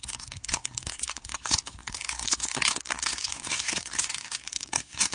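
Thin plastic wrapping of an LOL Surprise toy ball being peeled and crumpled by hand. It crackles and tears in a dense, irregular run of crinkles.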